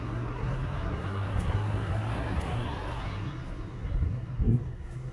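A motor vehicle on a city street: a steady low engine hum, with a swell of passing road noise midway.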